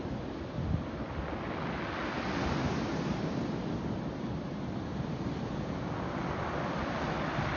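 Sea waves washing up a shingle beach, the backwash dragging and rattling the pebbles as the water recedes, swelling and easing with each wave.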